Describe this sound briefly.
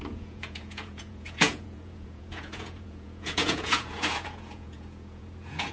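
Thin sheet-steel panels of a folding mini charcoal stove being moved and folded by hand: irregular metallic clicks, taps and scrapes in several short bouts.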